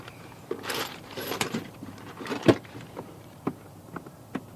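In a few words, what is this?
ratchet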